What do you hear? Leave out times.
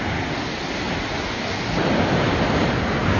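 Fast mountain river rushing over rocks.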